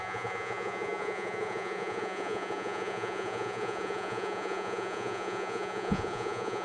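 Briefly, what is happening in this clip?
KitchenAid stand mixer running steadily on low speed, whisking set gelatin into hot sugar syrup until it melts.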